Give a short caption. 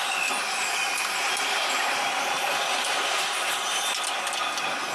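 Metro train running through a tunnel, heard from the cab in time-lapse: a quick string of sharp rail clicks and knocks over steady running noise. A high whine rises and falls several times.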